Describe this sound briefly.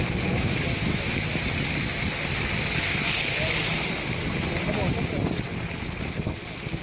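Toyota Land Cruiser running beside the camera.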